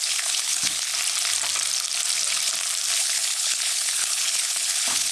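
Sliced onions and curry leaves sizzling steadily in hot sunflower oil in a non-stick pan, being sautéed with salt to soften them, with a spatula stirring and clicking against the pan a few times.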